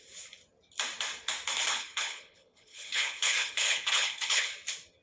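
Rustling and brushing close to the microphone in quick clusters of strokes, a group near the start, a longer run around the middle and one more near the end.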